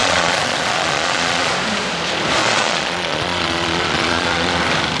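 1968 Plymouth Barracuda drag car's engine revving hard through a burnout, the rear slicks spinning on the track.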